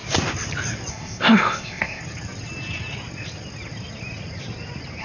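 Insects droning steadily in a grassy field at dusk, a thin high hum over a faint open-air background. About a second in comes a single short, loud sound, with a couple of light clicks around it.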